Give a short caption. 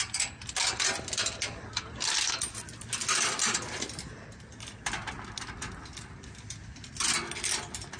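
A metal tube farm gate being opened: its chain and latch clinking and the gate and wire panel rattling in several clattery bursts with short pauses between them.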